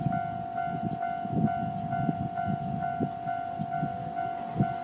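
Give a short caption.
A train crossing a steel railway bridge.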